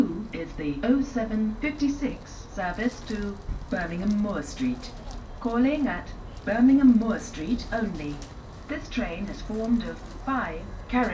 Soundscapes > Urban
A recording at a Train station.
outdoor, train, urban, recording, interior, PA, tannoy, field